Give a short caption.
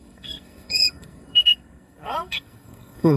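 Shrill parrot calls during free flight: a handful of short squawks and whistles.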